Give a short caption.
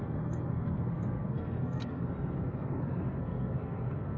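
Steady low rumble of road and engine noise from a car driving along a highway, heard from inside the cabin.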